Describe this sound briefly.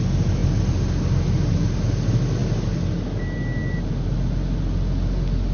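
Automatic car wash spraying water and foam over a car, heard from inside the cabin.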